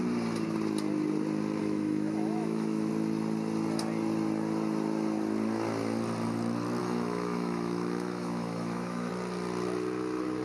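Vintage car engine running hard at steady revs in a low gear as the car climbs a muddy hill toward the listener and passes close by.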